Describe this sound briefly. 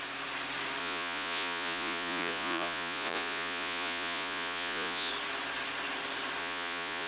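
Steady machine hum with a few short knocks and clatters as wooden bread peels and dough are handled.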